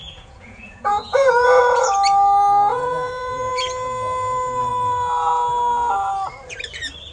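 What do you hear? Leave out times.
A rooster crowing.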